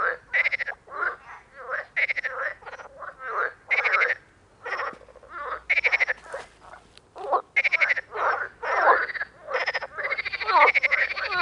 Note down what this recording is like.
A great Sunday. It is warm. Aydos Forest road again I’m falling. After a 30 minute walk down the road to the lake I’m having with this great landscape. On Sunday everyone for being here for a picnic or a walk. While touring around the lake, frogs, ducks and geese I hear. I press my dick set the record just audio recording. Enjoyable listening.